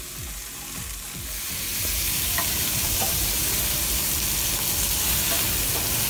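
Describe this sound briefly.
Meat sizzling on a gas barbecue grill, with fat flaring over the burners.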